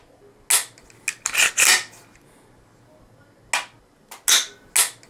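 Mil-spec trigger of a PSA KS-47 being dry-fired by hand: a series of sharp metallic clicks, some in quick pairs, as the hammer drops and the trigger resets.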